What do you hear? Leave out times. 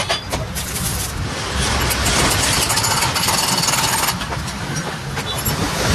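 Low rumble of a motor vehicle engine running nearby, with light metallic clinks as e-rickshaw gearbox parts are handled.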